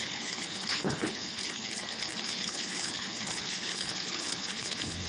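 Angus beef steak sizzling steadily on a hot electric grill plate as it is basted with barbecue sauce.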